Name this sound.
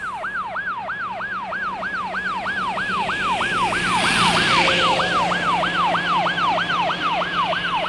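siren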